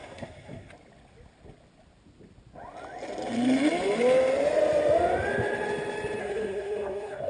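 Brushless electric motor of an RC racing catamaran turning a 51 mm propeller: a whine that climbs steeply in pitch from about two and a half seconds in as the boat accelerates, holds high and steady at speed, then drops near the end as it eases off.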